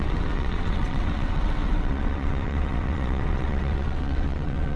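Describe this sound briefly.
Hino tractor truck's diesel engine running steadily while driving, heard from inside the cab as a continuous low drone.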